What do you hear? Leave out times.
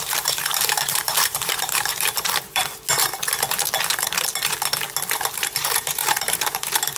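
Hand whisk beating egg and sugar in a glass bowl.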